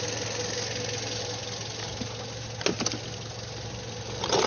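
Toyota Vios four-cylinder VVT-i engine idling steadily with the hood open. A sharp click about three seconds in and a short clatter of clicks near the end.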